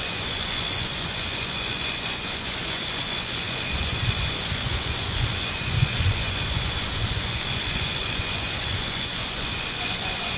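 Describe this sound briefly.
Insects trilling.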